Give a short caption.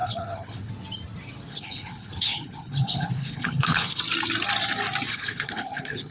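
Engine coolant draining from a scooter's coolant hose into a plastic bottle, trickling and splashing as the bottle fills. A few sharp clicks and knocks come from handling the hose and bottle. The coolant is being drained because it may be contaminated with floodwater.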